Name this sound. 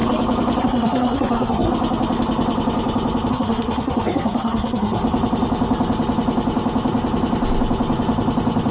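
motorcycle engine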